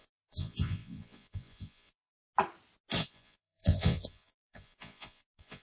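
Computer keyboard keys being pressed while text is edited: separate, irregular clicks. A few heavier presses come in the first half, then lighter taps follow at about three or four a second.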